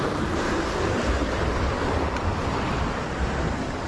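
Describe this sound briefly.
Sea waves washing against the rocks at the foot of a cliff, with wind buffeting the microphone.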